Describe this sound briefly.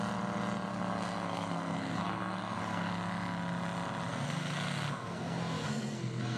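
A lifted Ford mud truck's engine running hard under load through a mud pit, its note holding high and wavering a little as the throttle changes.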